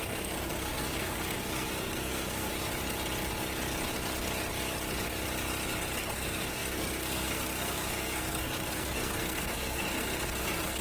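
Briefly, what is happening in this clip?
Motor bangka (outrigger motorboat) engine running at a steady, unchanging pitch, heard from on board.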